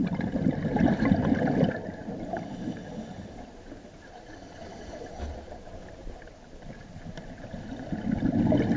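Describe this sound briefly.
Scuba diver's exhaled regulator bubbles heard underwater.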